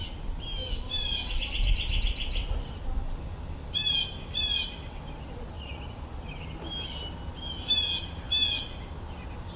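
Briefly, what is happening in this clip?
Small birds calling.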